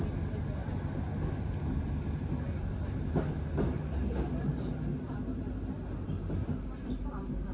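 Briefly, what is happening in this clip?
Passenger train heard from inside the carriage.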